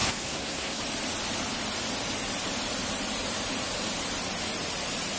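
Waterfall rushing as white water sheets down a sloping rock face, a steady even roar of water that drops a step in level a moment in and then holds steady.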